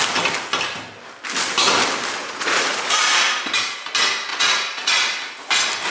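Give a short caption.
Metal dethatcher parts clinking and clattering as they are handled and set down.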